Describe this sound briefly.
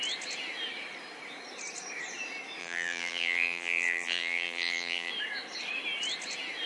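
A chorus of many small birds chirping and calling at once.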